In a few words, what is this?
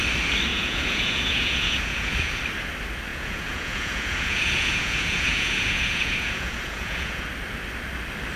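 wind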